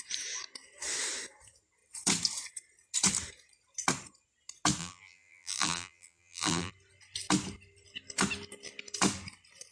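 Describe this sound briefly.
Hand chopping into a small tree trunk with a bladed tool.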